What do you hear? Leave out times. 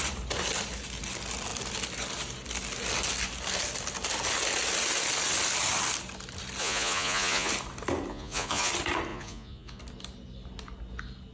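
Thin tissue paper rustling and crinkling as hands fold it back from around a shoe in its box.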